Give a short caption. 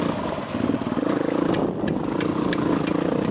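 Dirt bike engine running under constantly changing throttle.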